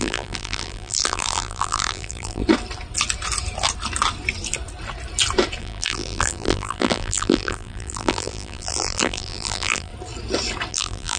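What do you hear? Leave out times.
A person eating home-fried chicken, biting and chewing the crisp coating, with irregular sharp crunches throughout.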